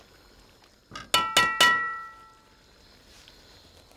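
Three quick metallic clangs that ring on briefly, a metal kitchen utensil knocked against a stainless steel cooking pan.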